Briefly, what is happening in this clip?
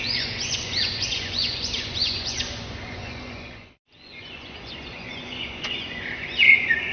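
Birds chirping and twittering in a dense stream of short high calls.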